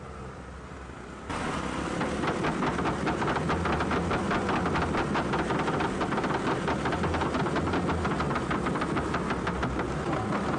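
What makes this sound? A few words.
boat engine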